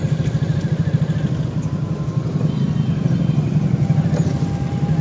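Motorcycle engine running steadily, with a fast, even throb.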